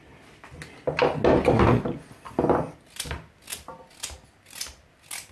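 Kitchen knife slicing a raw carrot into rounds, crisp regular cuts about two a second in the second half, after a louder stretch of handling noise in the first seconds.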